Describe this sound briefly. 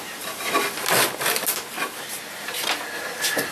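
Irregular knocks, scrapes and rustling of a power cable being pulled and fed down behind a wooden desk.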